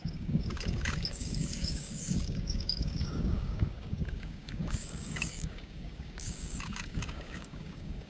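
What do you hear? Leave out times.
Wind buffeting the microphone.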